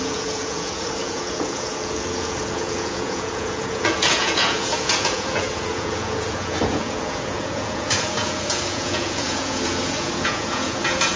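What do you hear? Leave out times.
Beaten eggs sizzling in oil in a large flat pan.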